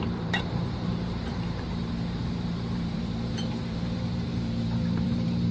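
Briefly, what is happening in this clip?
A steady low hum.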